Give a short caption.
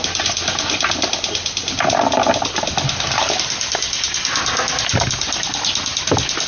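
Hands tossing and spreading cut apple slices on an aluminium tray and a wooden board.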